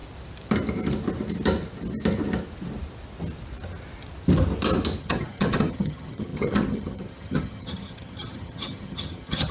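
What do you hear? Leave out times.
Hand wrench turning a brass fuel-line fitting on an MEP-802A generator's fuel tank.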